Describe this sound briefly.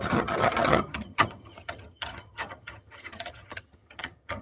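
Irregular clicks, rubbing and clattering of hands handling parts around the radiator and engine fan.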